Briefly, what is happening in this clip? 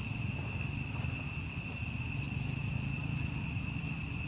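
Steady, high-pitched insect chorus, a shrill drone held at two pitches.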